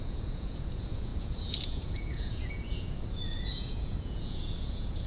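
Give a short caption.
Small birds singing and chirping in the background, a run of high, short calls and trills over a steady low background rumble.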